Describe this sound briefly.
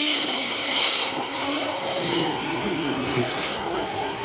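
Electric commuter train running through the station, its traction motor inverter whining in several gliding tones that mostly rise as it gathers speed, over rail noise.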